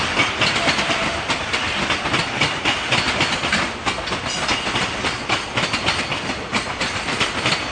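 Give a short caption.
Freight train of Koki container flat wagons rolling past close by, its wheels clattering rhythmically over the rail joints.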